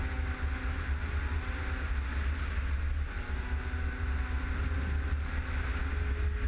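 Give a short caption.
Arctic Cat ZR 500 snowmobile's two-stroke engine running at speed under throttle, with rushing wind and track noise.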